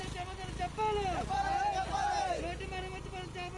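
Men's voices talking over a steady low engine rumble from a vehicle.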